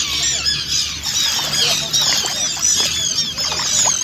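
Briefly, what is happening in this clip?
A large flock of seabirds calling overhead: a constant chatter of many overlapping, high, wavering calls.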